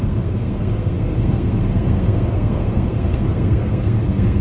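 Steady low rumble of road and engine noise inside the cabin of a moving truck.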